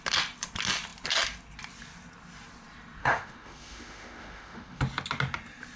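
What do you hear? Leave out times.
Handheld pepper mill grinding black peppercorns.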